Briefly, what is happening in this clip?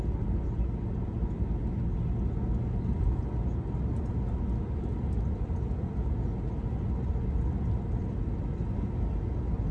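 Steady road and engine noise of a car driving.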